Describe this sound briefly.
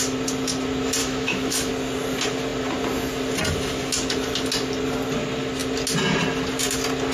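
Irregular light clicks and taps of wires and small connectors being handled and pushed into the terminal block of a Victron MultiPlus-II inverter/charger during wiring, over a steady low electrical hum.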